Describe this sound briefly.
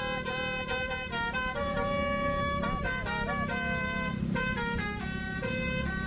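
Basuri telolet horn on a Sumber Jaya coach playing a quick tune of changing horn notes.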